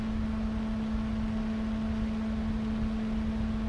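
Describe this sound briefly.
Noctua NF-A14 industrialPPC-3000 PWM 140 mm fan running on its own: a steady pitched hum over a rush of airflow.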